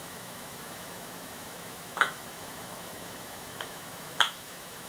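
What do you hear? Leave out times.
Sharp wooden clacks of a kendama, the ball knocking against the cup and handle.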